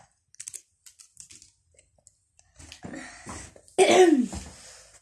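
A person coughs once about four seconds in: a sudden harsh burst with a falling voiced tail. Before it come faint scattered clicks and rustling.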